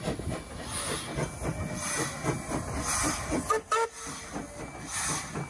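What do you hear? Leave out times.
Steam locomotive NM25 working a train past at close range, its exhaust beating in a steady rhythm with hissing steam.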